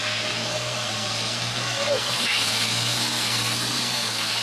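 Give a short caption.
Construction-site noise.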